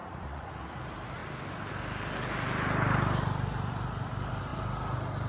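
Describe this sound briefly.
A motor vehicle passing by off-picture.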